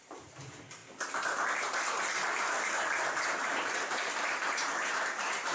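Audience applauding, starting suddenly about half a second in and keeping up steadily.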